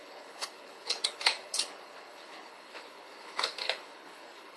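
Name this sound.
pull-chain switch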